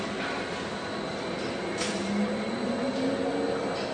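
Automatic tray-wrapping packaging machine running steadily, with a sharp click about two seconds in followed by a motor hum that rises slightly in pitch for over a second as the aluminium tray is moved through.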